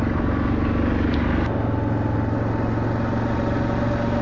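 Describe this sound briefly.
ATV (quad) engine running steadily at a constant pitch, just started, heard from the rider's seat.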